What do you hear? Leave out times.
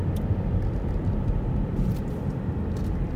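Car cabin noise while driving: a steady low rumble of tyres and engine with a faint hum over it.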